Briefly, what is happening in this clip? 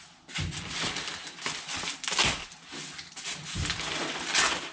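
Plastic packaging wrap crinkling and rustling as it is handled and pulled off a part, with many irregular sharp crackles.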